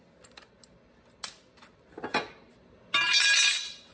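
Steel mower blade and its hardware clinking and clattering against the steel mower deck as the loosened blade is taken off the spindle: a sharp click about a second in, a couple of light clinks, then a longer metallic scraping clatter just past the middle.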